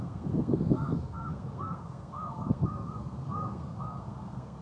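A bird calling in a quick series of short, clear, arching notes, about two a second, starting about a second in, over a low rumble.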